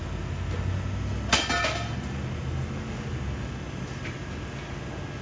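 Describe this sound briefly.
Exhaust of a BMW E92 328i's straight-six, running through catless headers, a Cherry Bomb resonator and a muffler, giving a steady low drone.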